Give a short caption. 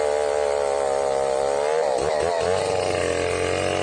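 Two-stroke gasoline chainsaw at full throttle, cutting deep into a large tree trunk.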